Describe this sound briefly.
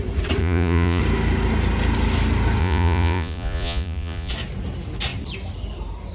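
An engine running with a steady low hum that swells a little.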